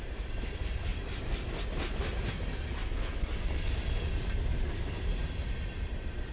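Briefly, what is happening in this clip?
Covered hopper cars of a Norfolk Southern freight train rolling past with a steady low rumble, their wheels clacking over rail joints and a faint steady squeal above.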